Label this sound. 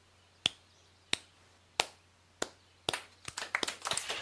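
clapping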